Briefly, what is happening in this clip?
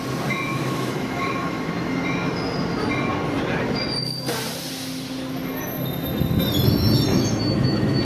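Double-deck commuter train rolling into a station platform and coming to a stop, its wheels squealing in several high, held pitches.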